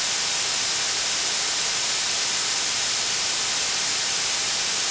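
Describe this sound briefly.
A continuous, steady high-pitched 11237 Hz sine-wave test tone at one unchanging pitch and level, the kind played to test speakers and shake dust and water out of them.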